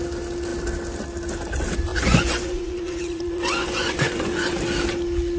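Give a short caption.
Brushless motor of a Redcat Gen8 RC crawler on a Hobbywing XeRun AXE system giving a steady whine as the truck crawls.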